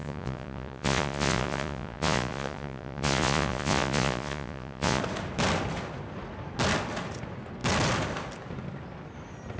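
Aerial firework shells bursting in quick succession: about a dozen loud bangs, each followed by a decaying echo, spacing out and fading near the end.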